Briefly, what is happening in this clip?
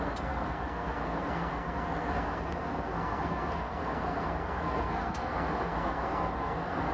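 Lashup of BNSF diesel freight locomotives passing close by, a continuous rumble with a steady high whine and a few sharp clicks from the wheels on the rails.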